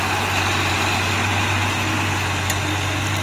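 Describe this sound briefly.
Diesel engine of a pneumatic-tyred road roller running steadily at close range.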